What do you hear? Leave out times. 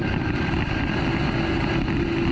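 Dirt-track race car engine running hard, heard from inside the car's cockpit, its pitch rising and falling over and over as the car circles the oval.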